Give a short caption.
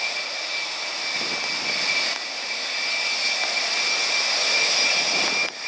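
Boeing 757 turbofans, Rolls-Royce RB211s, running at taxi power as the jet rolls past: a steady rush of engine noise topped by high-pitched whines.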